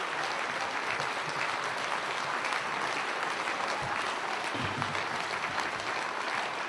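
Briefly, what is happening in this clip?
A large audience applauding, a steady, sustained clapping that runs on at length.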